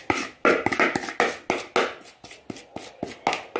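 A spoon scraping and knocking cake batter out of a mixing bowl: a rapid, uneven run of short scrapes and taps.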